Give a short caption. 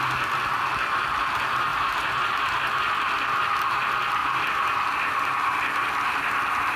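Model train running: a Roco 150 X HO-scale steam locomotive with a DCC sound decoder pulls tank wagons along the track.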